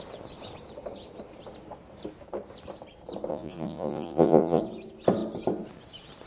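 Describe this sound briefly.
A brood of day-old chicks peeping nonstop, many short, high, falling peeps overlapping.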